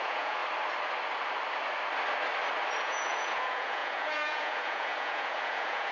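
A Class 55 Deltic diesel locomotive, with twin Napier Deltic two-stroke engines, heard from an open coach window behind it as it runs: a steady loud rush of engine, wheel and wind noise. A few brief high tones sound around three seconds in, and a short pitched note about four seconds in.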